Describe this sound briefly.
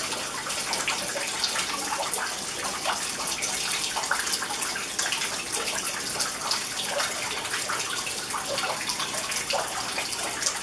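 Rock-wall water fountain, with thin streams of water falling onto stones and splashing into a shallow pool: a steady trickling and splashing.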